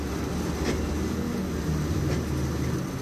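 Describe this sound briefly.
Compact track loader's engine running steadily as the machine drives on its tracks, carrying a large boulder in its grapple bucket.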